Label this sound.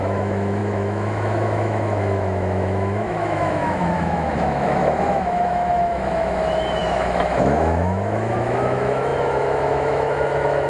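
jeep engine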